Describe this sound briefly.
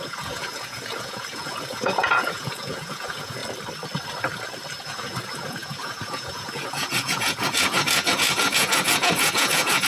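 A blade cutting into bamboo.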